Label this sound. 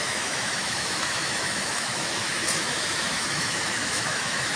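stream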